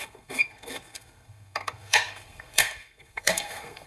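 An Allen key working the screws of a leaf blower's metal muffler gives a few light ticks, then three sharp metallic clicks about two-thirds of a second apart.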